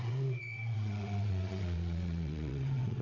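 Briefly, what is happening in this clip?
A rally car's engine revving hard through the gears, its pitch climbing in long sweeps and dropping sharply on gear changes and lift-offs for the bends, several times over.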